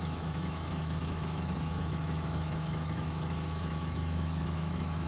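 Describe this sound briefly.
Engine of a bangka outrigger boat running steadily under way, a constant low drone with water rushing past the hull and outrigger floats.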